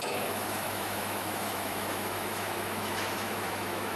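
A metal clank, twice in quick succession at the start, from the steel cage gate of a hydraulic staff lift being handled, then the steady hum of the cold wine cellar's air conditioning.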